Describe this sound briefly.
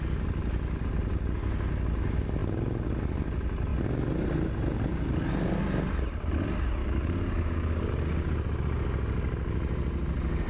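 KTM adventure motorcycle's engine running as it is ridden, its pitch rising and falling with the throttle, with a few short knocks along the way.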